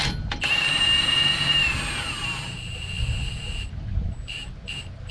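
Milwaukee cordless impact gun running a bolt in, with a steady high whine for about three seconds. Then several short trigger bursts near the end snug the bolt up.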